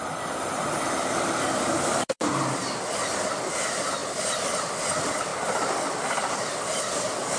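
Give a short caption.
Electric passenger trains passing on the main line: a loud rush of steel wheels on rail that builds up, with regular wheel clicks over rail joints.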